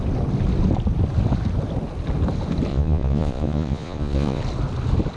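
Wind buffeting the microphone in a loud, fluttering low rumble, with sea water washing around a kayak on choppy water.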